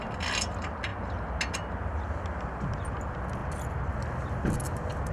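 A few short metal clicks and clinks as a bow-guard centre post and its bolts are handled on the trailer-mounted bracket, over a steady low background rumble.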